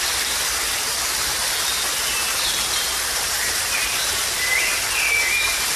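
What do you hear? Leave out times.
A small stream cascading over rocks: a steady, even rush and splash of falling water.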